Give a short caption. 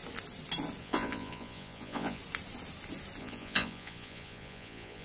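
Steel spatula stirring chicken fry in a metal kadai over a faint sizzle, with a few sharp clinks and scrapes against the pan.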